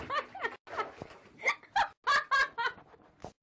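A person laughing in short, high-pitched bursts.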